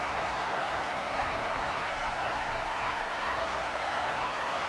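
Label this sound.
noise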